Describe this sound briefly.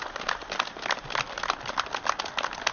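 Small crowd applauding.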